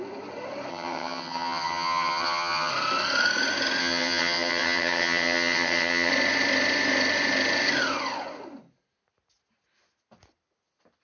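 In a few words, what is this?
milling machine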